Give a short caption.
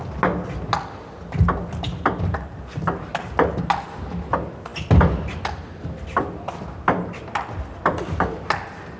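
Table tennis rallies: a celluloid ball being struck back and forth by rubber-faced rackets and bouncing on the table, a quick, regular run of sharp clicks with a few louder hits.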